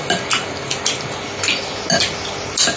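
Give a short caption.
Metal spoons and forks clinking and scraping against ceramic and glass bowls as noodle soup is eaten, a series of irregular light clicks.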